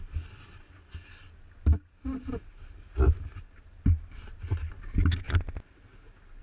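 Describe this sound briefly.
Stand-up paddleboard paddle strokes.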